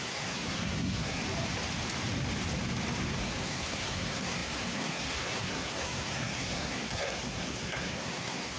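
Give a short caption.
Heavy rain pouring down during a thunderstorm.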